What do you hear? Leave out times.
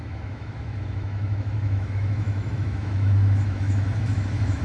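Pacific National freight locomotives working a grain train, with a deep diesel rumble that builds as they approach and is loudest as they pass.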